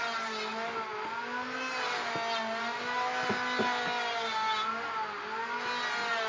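Electric motor of a wood mortising machine running steadily, its pitch wavering slightly as the load changes. A few sharp knocks come about three seconds in, as the timber is shifted against the machine.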